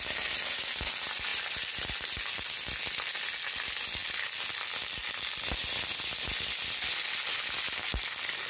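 Fresh curry leaves hitting hot mustard oil in a steel ladle of tadka (tempering with cumin, dried red chilli and mustard seeds), sizzling loudly with sharp crackling pops. The sizzle starts suddenly as the leaves go in.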